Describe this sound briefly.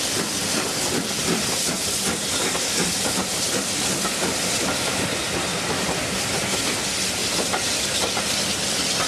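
BR Standard Class 7 'Britannia' two-cylinder 4-6-2 steam locomotive working a train past.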